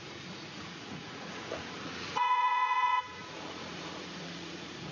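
A vehicle horn honks once: a single steady blast of just under a second that starts and stops abruptly. Steady background noise continues around it.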